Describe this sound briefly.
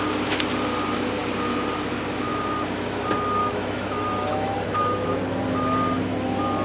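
Liebherr wheel loader's diesel engine running steadily.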